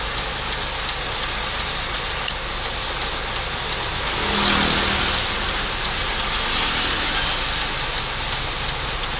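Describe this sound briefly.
Street traffic at a junction: a steady hum of engines and tyres.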